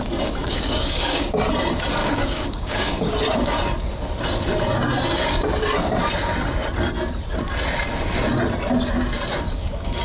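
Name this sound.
pizza peel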